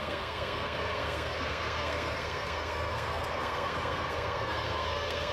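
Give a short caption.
Airbus A350-900's Rolls-Royce Trent XWB turbofans running at low taxi power as the airliner taxis, a steady jet engine rumble and hum.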